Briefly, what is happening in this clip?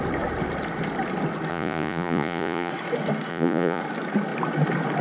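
Underwater water noise picked up by a dive camera: a continuous rushing wash that swells and fades in stretches, with a deeper rumble at times.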